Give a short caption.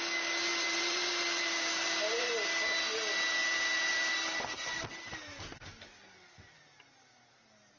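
A yellow canister wet/dry shop vacuum switched on: its motor spins up with a rising whine.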